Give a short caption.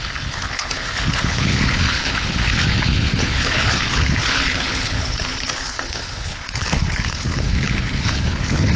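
Mountain bike rolling down a dry dirt singletrack: tyre noise on the dirt with scattered sharp clicks and rattles from the bike.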